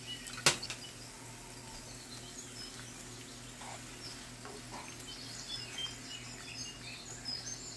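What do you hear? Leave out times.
Metal utensil clinking and scraping against a frying pan while red onion is stirred in hot oil, with a light sizzle.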